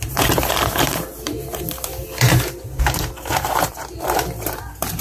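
Clear plastic parts bag crinkling as it is handled, in irregular stop-start rustles.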